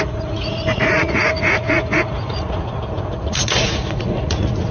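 A duck call blown in a short run of about four quacks, each falling in pitch: the call that draws the dog's eye to the mark. About three and a half seconds in comes a single sharp crack.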